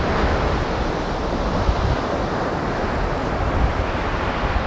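Steady wash of ocean surf on a sandy beach, with wind buffeting the microphone in an uneven low rumble.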